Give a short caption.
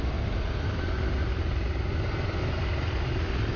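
BMW G650 Xcountry's single-cylinder engine running while riding, its pitch slowly rising and falling with throttle, under a steady rush of noise.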